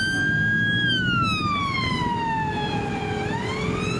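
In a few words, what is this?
siren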